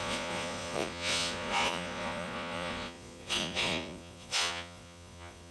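A hammer tapping a punching tool into leather laid on a wooden board: five sharp knocks, spread irregularly, two of them close together past the middle. A steady hum underneath cuts off about halfway.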